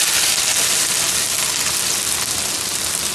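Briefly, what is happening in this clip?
Beaten egg hitting hot oil in a wok and sizzling.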